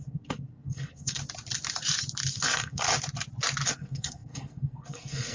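Plastic foil card-pack wrapper from a Fleer Ultra hockey pack crinkling and crackling as hands crumple it. The crackles come thick and irregular in the middle, then ease into a steadier rustle near the end.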